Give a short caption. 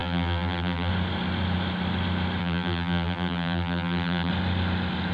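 Fishing boat's diesel engine running steadily, a low throb that pulses evenly, heard from on board.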